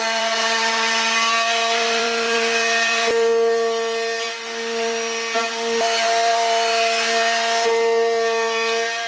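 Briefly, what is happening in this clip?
Fein MultiMaster oscillating multi-tool, set to its low speed 2, running with a triangular Delta sanding pad against bare wood in a corner: a steady motor hum with the rasp of abrasive on wood.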